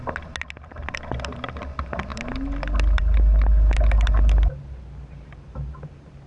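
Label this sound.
rain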